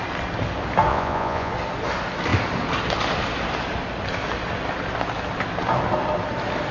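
Table hockey game in play: knocks and clatter of the puck and the rod-driven player figures on the plastic table, with the sharpest knock about half a second in.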